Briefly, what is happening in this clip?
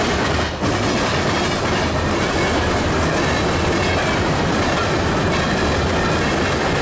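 Rock hopper cars of a freight train rolling over a railroad diamond crossing, their wheels hammering across the flange gaps in a loud, continuous fast clatter of impacts.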